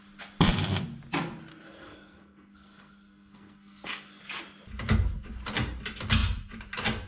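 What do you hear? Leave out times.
Metal clicks, clanks and knocks from hand work on a steel gear linkage, with about five loud, sharp clunks spread through it. A steady low hum runs underneath.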